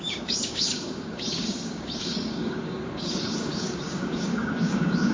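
A songbird calling with short, arching chirps in three bursts, over the low rumble of an approaching electric train that grows steadily louder.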